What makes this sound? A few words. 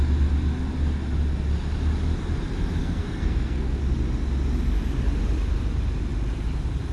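vehicle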